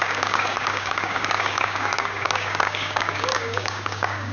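Audience applauding, the clapping thinning out and dying away about three and a half seconds in, over a steady low hum.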